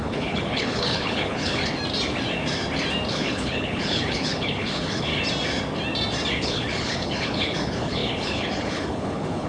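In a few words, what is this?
bird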